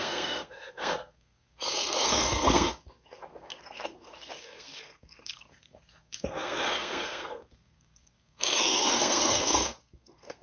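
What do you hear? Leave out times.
A person eating hot ramen noodles.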